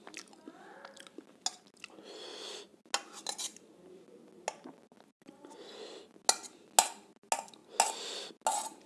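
Metal spoon scraping and knocking against a stainless steel bowl while spooning chicken curry out onto a steel plate, ending in a run of about five sharp, ringing clinks.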